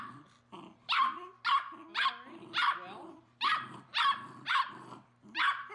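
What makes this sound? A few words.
dog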